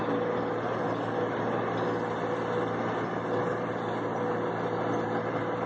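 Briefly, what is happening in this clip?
International Harvester 1256 tractor's six-cylinder diesel engine running steadily under load while pulling a disc chisel, with a steady humming tone and no change in speed.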